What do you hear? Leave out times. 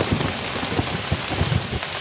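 Heavy rain falling steadily, an even hiss of drops on the river and foliage.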